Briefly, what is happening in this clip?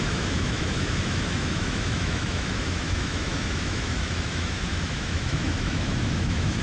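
Steady wash of ocean surf with wind buffeting the microphone.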